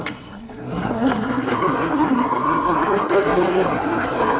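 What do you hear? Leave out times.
Whine of a 1/10-scale RC crawler's brushed 540 45T electric motor and gear drivetrain, rising and falling in pitch with the throttle as it climbs.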